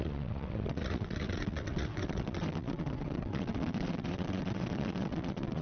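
Dense, continuous fireworks barrage: overlapping booms of aerial shells with a constant crackle of bursting stars, loud throughout.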